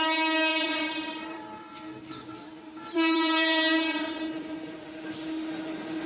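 Locomotive horn of an arriving freight train: a long blast that stops about half a second in, a second shorter blast about three seconds in, then the steady rumble of the train running in on the rails.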